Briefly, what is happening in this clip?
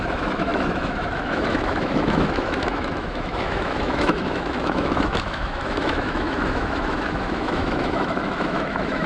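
Sur Ron X electric dirt bike coasting downhill with regenerative braking recharging the battery: a steady, loud noise of the ride with a faint whine that glides up and down now and then.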